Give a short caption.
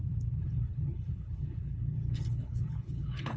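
Vehicle engine droning steadily from inside the cab while driving.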